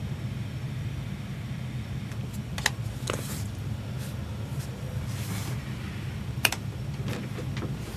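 Steady low hum with a few scattered light clicks and taps, spaced irregularly through the span.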